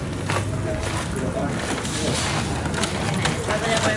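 Indistinct voices of people talking at a distance, over steady outdoor background noise with a few light clicks.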